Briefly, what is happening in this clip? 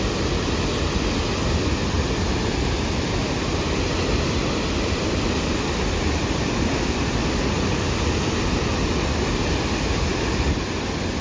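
Flood water pouring through a dam's open spillway gates and crashing into the river below: a loud, steady rushing noise. The gates have been lifted to release flood water.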